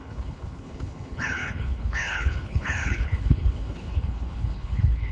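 A crow cawing three times in quick succession, the calls about two thirds of a second apart, over a low rumble. A small bird chirps faintly near the end.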